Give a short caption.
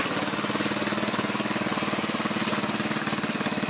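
A small boat motor running steadily, with a fast, even beat.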